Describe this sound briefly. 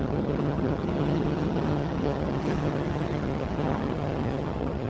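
Ocean surf washing and foaming over the boulders of a rock jetty, a steady rushing wash, with wind buffeting the microphone.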